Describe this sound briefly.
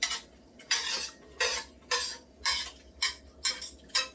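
A metal utensil scraping and clinking against a pot tipped over a bowl, scraping out the last of the noodles.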